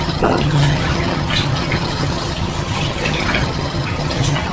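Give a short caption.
Close-up eating sounds: quiet wet chewing, lip smacks and small clicks as barbecued chicken is torn and eaten by hand.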